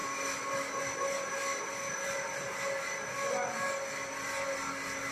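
Electrical conduit pipe making machine running: a steady mechanical hum with several held tones over a constant hiss.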